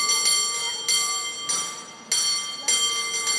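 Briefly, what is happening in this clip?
Cable car bell rung by hand in a quick, rhythmic pattern of strikes that keep it ringing continuously.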